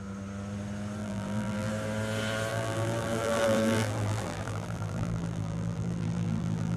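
A motor vehicle's engine passing by, building up to its loudest about three and a half seconds in and then falling away, over a steady low hum.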